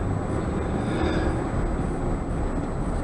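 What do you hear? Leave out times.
Steady road and engine noise inside a moving car.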